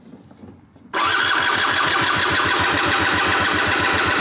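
A Piaggio SKR 125 scooter engine is cranked by its starter motor with the spark plug out and a compression gauge in the plug hole. It starts about a second in, as a steady whirring with a fast, even beat of compression strokes, and does not fire. It is a compression test, and it builds to 10 bar, which counts as optimal.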